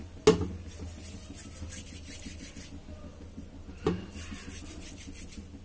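Hands rolling soft mawa dough between the palms into small sticks, a quiet rubbing. Two sharp knocks come about half a second in and again about four seconds in.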